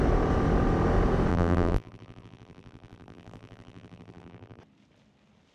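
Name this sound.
motorcycle engine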